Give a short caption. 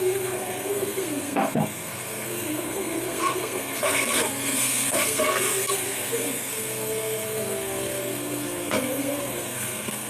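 A spatula stirring an onion, garlic and chili masala in a metal karahi, knocking and scraping against the pan over a low sizzle.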